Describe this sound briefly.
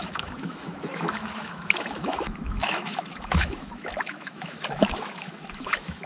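Kayak paddling: paddle blades dipping and water splashing and dripping in irregular strokes.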